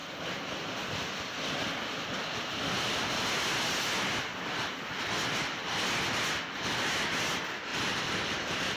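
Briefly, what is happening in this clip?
Heavy storm.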